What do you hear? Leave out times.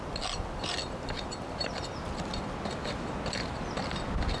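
Prospecting pick scraping and chipping into dry, stony soil.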